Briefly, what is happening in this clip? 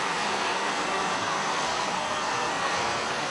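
Superconducting MRI magnet quenching.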